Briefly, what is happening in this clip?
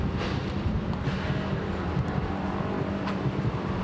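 Steady road traffic noise in a town street, cars and engines running.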